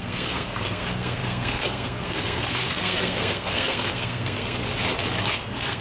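Plastic shipping bag being opened by hand, rustling and crinkling continuously as the bag inside is pulled out.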